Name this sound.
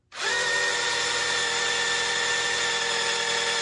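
cordless drill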